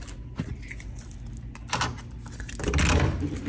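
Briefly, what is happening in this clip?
Wooden hotel room door with a brass lever handle being handled and pushed shut.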